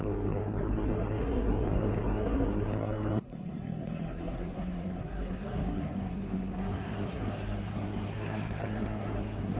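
Yamaha Aerox 155 scooter's single-cylinder engine running through an aftermarket TRC power pipe exhaust. It first holds a steady pitch at cruising speed, heard from on board. After an abrupt cut about three seconds in, it grows gradually louder as the scooter approaches, and the pitch shifts near the end.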